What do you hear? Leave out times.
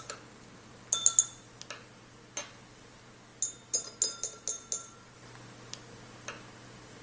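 Small glass beakers clinking as a thin glass implement taps against them. There are a few scattered light taps.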